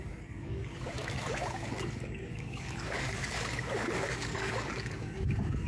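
Water splashing and trickling as people wade and grope through shallow canal water for fish, with a few heavy low bumps near the end.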